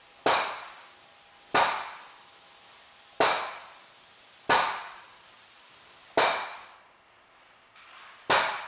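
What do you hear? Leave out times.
Pneumatic airless paint-sprayer pump cycling while primer is sprayed.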